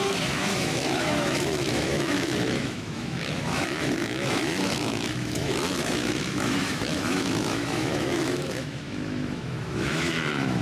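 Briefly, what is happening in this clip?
Several motocross bikes racing, their engines revving hard over and over, one after another and overlapping, the pitch rising and falling as riders climb and jump.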